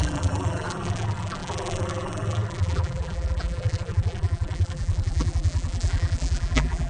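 A vehicle engine running as it drives over rough pasture. About three seconds in, the engine note drops and turns into a fast pulsing beat.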